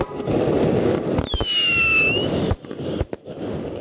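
Fireworks going off overhead: a series of sharp bangs over steady crackling, with a whistling firework about one and a half seconds in that drops in pitch and then turns slightly upward.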